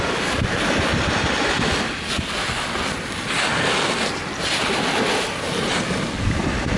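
Sea surf washing onto the beach in slow swells, with gusts of wind buffeting the microphone.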